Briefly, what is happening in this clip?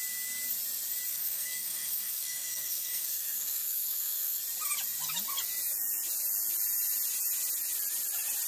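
Electric core drill running steadily with a high whine as its core bit cuts through the fibreglass skin and soft concrete blockwork of a pond wall.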